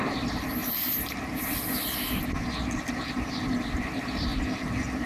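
Aeration in a fish tub: air bubbling steadily from a submerged hose, over a steady low hum.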